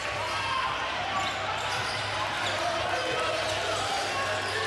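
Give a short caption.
A basketball bouncing on a hardwood gym floor, in repeated sharp thuds, under echoing voices of players and spectators.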